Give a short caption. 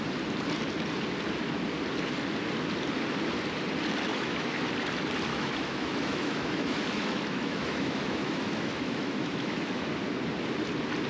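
Seawater sloshing and washing around barnacle-covered pier pilings, a steady rushing wash of small waves.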